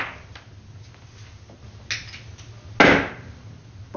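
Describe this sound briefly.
Pool cue tips striking the cue ball and billiard balls clicking against each other, in a run of separate massé trick shots. There are sharp clicks at uneven spacing, some in quick pairs, with a steady hiss over one stretch early on.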